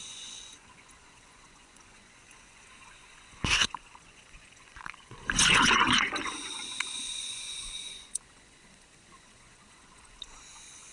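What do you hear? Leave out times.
Scuba breathing heard underwater through a regulator.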